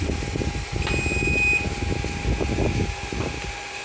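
A switch clicks about a second in, and a 12 V 500 W inverter answers with one short, high beep as it powers on. A faint steady hum runs underneath.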